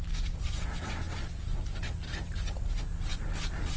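Hand rubbing dark tung oil into a wooden board, a soft scratchy swish with each of many quick back-and-forth strokes.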